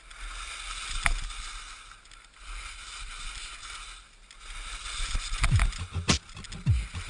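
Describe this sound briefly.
Skis sliding and hissing over snow, with wind rumbling on the microphone.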